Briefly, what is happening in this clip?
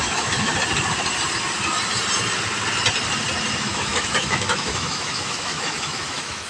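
Heavy diesel engine of a construction vehicle running steadily.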